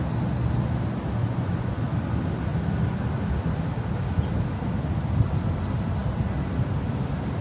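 Eurasian red squirrel gnawing at a walnut shell: faint scraping with a couple of small clicks about four and five seconds in. Under it, a steady low outdoor rumble and a few faint high bird chirps.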